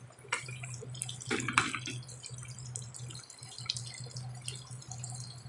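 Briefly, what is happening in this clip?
Breaded shrimp deep-frying in hot oil.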